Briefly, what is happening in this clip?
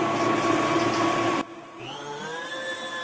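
Stand mixer's motor running a food processor shredding attachment as zucchini is pushed through, a steady whine over a rough shredding noise.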